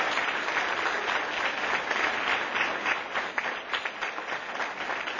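Audience applauding, many hands clapping at once in a dense, steady patter that eases slightly toward the end.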